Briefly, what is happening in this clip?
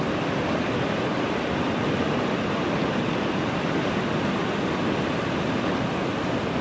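Floodwater pouring over a low dam spillway and churning through white-water rapids: a steady, loud rush of water.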